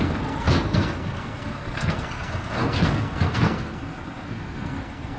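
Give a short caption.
Tractor engine running while riding on it, with the rattle and jolts of the ride over a rough track.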